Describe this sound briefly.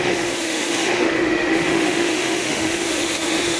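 Wood lathe running with a steady hum while a hand-held turning chisel cuts the spinning cherry-branch blank: a rough scraping hiss of shavings that drops out briefly many times as the tool is lifted and moved between passes.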